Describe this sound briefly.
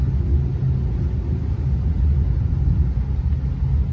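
Steady low rumble aboard a motor yacht under way, its engines running.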